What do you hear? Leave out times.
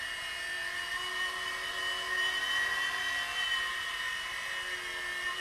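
Small electric Blade RC helicopter, its motor and rotors whining steadily.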